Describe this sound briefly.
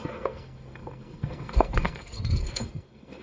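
Belongings being handled and gathered up in a hurry.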